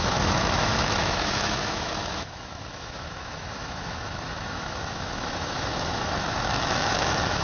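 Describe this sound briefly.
RS-25 liquid-fuelled rocket engine firing on a ground test stand: a steady, rushing noise with a deep rumble underneath.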